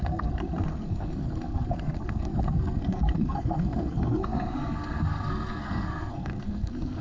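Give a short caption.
Underwater sound of a reef dive picked up by a GoPro in its waterproof housing: a steady low rumble full of dense crackling clicks.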